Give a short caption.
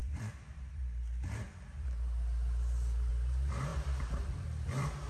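BMW M8 Competition's 4.4-litre twin-turbo V8 idling with a deep, bassy note.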